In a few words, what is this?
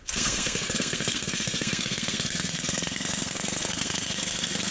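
edger engine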